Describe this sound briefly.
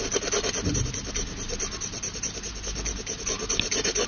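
Pencil scratching on paper in fast back-and-forth shading strokes.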